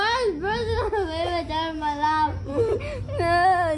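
A child's high-pitched voice drawn out in long, wavering whines, without words: one lasting about two and a half seconds, then a second near the end.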